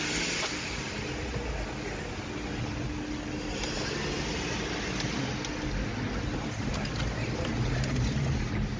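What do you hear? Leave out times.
Low engine and tyre rumble of a car driving slowly in city traffic, heard from inside the cabin.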